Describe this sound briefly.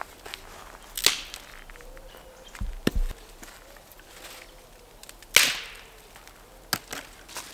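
Dry branches and sticks being handled: rustling as the bundle is moved.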